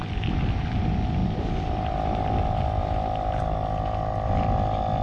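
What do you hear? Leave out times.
Bicycle tyres rolling on a gravel road with wind on the microphone.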